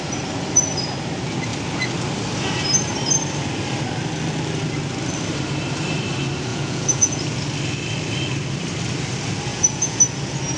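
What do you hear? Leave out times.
Honda motorcycle engine running as it rides through dense city traffic.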